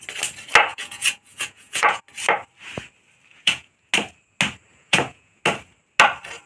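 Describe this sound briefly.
Machete chopping into a fire-roasted bamboo tube to split it open.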